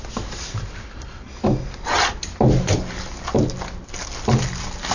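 Hands working the plastic shrink-wrap off a cardboard trading-card box: a series of short scratchy rubs and scrapes, starting about one and a half seconds in.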